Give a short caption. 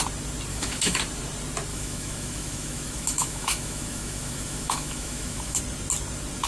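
Irregular clicking of a computer keyboard and mouse during Blender editing: scattered single clicks and quick pairs or short runs of clicks, over a low steady hum.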